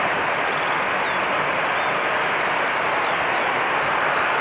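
Airbus A380's four jet engines at takeoff thrust, heard from behind as a steady, even rushing noise while the aircraft rolls down the runway. Birds chirp faintly over it, in short rising and falling calls.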